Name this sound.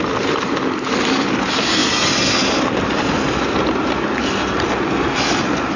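suitcase wheels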